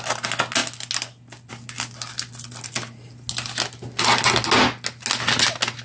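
A LEGO minifigure blind-bag packet crinkling as it is snipped open with small scissors and pulled apart, with a louder stretch of crinkling and tearing about four seconds in.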